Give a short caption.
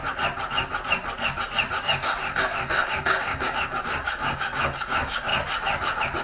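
Small needle file rasping in quick back-and-forth strokes along the base of an HOn3 model railroad rail held in a wooden jig, filing the rail base down.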